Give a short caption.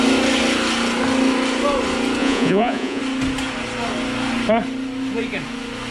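Small electric transfer pump motor running with a steady, constant hum as it pumps apple cider vinegar through a hose.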